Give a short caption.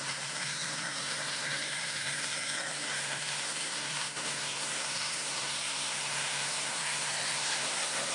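Ford pulling tractor's diesel engine running flat out under full load as it drags the weight sled down the track, a loud, steady engine note that holds its pitch.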